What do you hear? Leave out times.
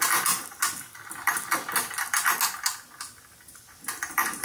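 Wilesco D24 model live steam engine clicking and puffing faintly as it is stopped and restarted by hand at its control lever.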